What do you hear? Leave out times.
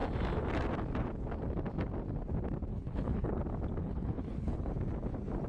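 Wind buffeting the microphone of a camera riding in a moving vehicle, a loud, steady rushing rumble with constant fluttering, over the low noise of the vehicle on the road.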